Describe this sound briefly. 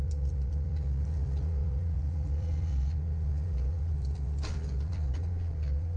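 Compact excavator's diesel engine running steadily, heard from inside the cab.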